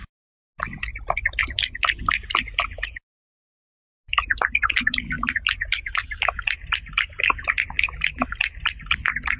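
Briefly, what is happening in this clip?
A cat eating minced chicken and egg close to the microphone.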